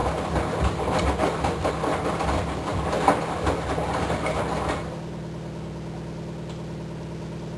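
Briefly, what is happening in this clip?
Candy GrandO Plus front-loading washing machine running: a steady machine hum.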